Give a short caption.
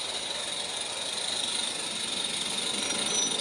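Voices of people talking in the background over the running of a small live-steam garden railway locomotive on 32 mm gauge track.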